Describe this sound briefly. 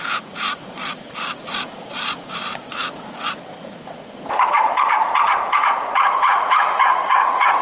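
White-tailed eagles calling.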